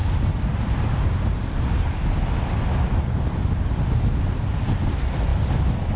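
A car driving along, heard as a steady low rumble of road and wind noise buffeting the mounted camera's microphone.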